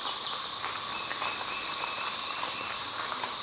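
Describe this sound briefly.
Dense chorus of 13-year periodical cicadas: a steady high-pitched whine with a lower steady hum beneath it. Horse hooves clop on the road now and then.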